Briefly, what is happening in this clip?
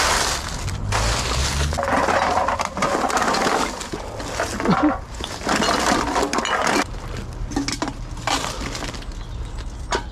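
Irregular crunching and rustling, with a few sharp clicks: plastic, cans and bottles of litter and dead leaves being handled among the undergrowth.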